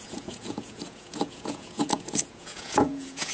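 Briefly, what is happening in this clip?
A screwdriver turning out the small cover screws of a two-stroke engine's carburetor during disassembly: faint ticks, scrapes and handling noises.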